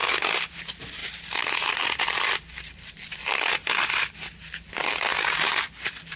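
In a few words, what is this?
floral foam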